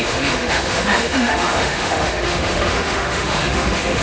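Several soundtracks playing over one another: overlapping voices mixed with a steady low rumble of moving vehicles, none of it clearly separable.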